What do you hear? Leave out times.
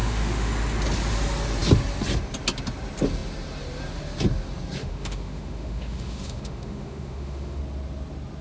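Street traffic noise: a steady low car engine hum.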